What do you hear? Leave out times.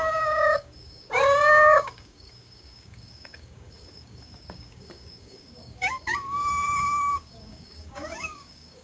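Domestic cats meowing, about seven meows with pauses between, several of them drawn out.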